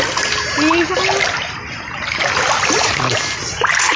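Shallow stream water splashing and sloshing around a person's legs as they wade and sweep a pole through it, louder near the end.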